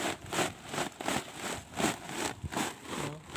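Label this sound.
water splashing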